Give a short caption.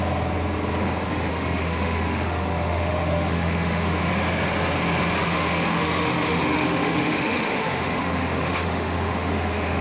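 Daewoo Solar 55V mini excavator's diesel engine running steadily while the boom and arm are worked.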